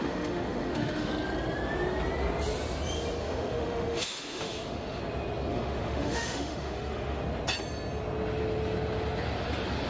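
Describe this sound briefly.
EMD GP60 diesel locomotive running as it pulls a cut of boxcars past at low speed. Wheel flanges squeal in wavering tones that slide up and down, with scattered clicks and knocks from the wheels and cars.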